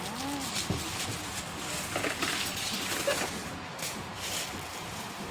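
Supermarket checkout background noise with distant voices, and a few short rustles and knocks of groceries being handled, mostly in the middle and near the end.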